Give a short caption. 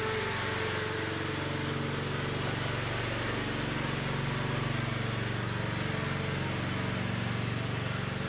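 Small engine of a Truxta 4x4 mini dumper running steadily while the loaded dumper is driven along, its pitch rising and falling slightly as it moves.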